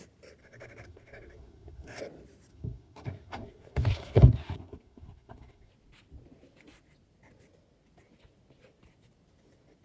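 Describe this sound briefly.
Graphite pencil scratching on sketchbook paper in short, irregular strokes.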